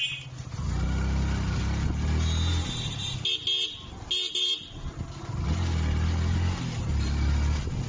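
Motorcycle horn sounded in short beeps: one at the start, two quick ones about three and a half and four and a half seconds in, and another right at the end, over the bike's low engine and road rumble.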